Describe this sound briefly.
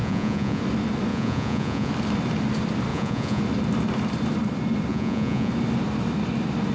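Shinkansen bullet train running at high speed, heard from inside the passenger car: a steady, even rumble with its weight low in pitch.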